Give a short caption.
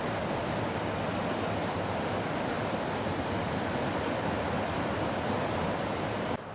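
Rushing whitewater of a river falls in spring flood: a loud, steady rush.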